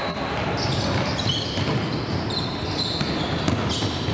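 Sounds of a basketball game on a gym court: the ball bouncing, with short high squeaks scattered through, over a steady background din.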